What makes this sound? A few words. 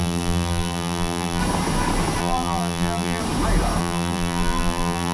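motorcycle crash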